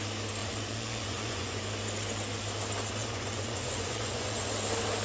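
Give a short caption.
Heavy logging machinery running, chiefly the wood chippers and the log loader's diesel: a loud, steady, deep drone.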